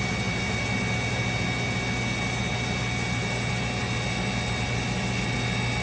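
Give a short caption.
Helicopter engine and rotor running steadily, heard from inside the cabin: a loud, even low drone with a constant whine above it.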